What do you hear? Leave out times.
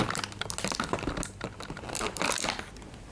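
Cardboard advent calendar being handled as a door is opened and a pencil is drawn out: papery rustling, scraping and small clicks.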